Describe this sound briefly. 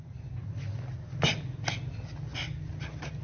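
A karate gi snapping on quick blocks and strikes.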